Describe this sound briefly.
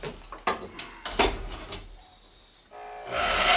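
Knocks and clatter as slotted steel angle is handled on a wooden deck.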